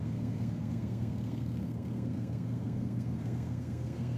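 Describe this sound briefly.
Truck engine running steadily while driving, heard from inside the cab, with tyre and wind noise.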